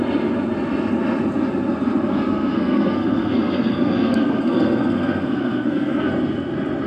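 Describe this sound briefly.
A jet airliner passing low overhead.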